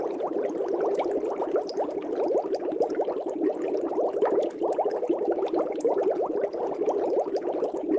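Air bubbles rising through aquarium water in a steady, dense stream of quick rising blips.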